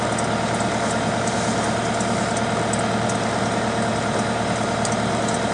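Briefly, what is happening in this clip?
Case skid steer loader's diesel engine running at a steady, low speed while it drives a hydraulic net-winding shaft turning slowly.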